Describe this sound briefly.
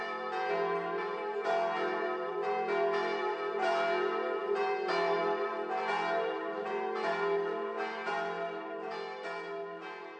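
Church bells ringing a peal.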